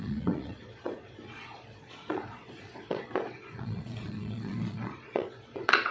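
Scattered clicks and knocks of plastic aquarium filter gear being handled, with a louder clatter about five and a half seconds in as a small plastic tub of GFO media is picked up.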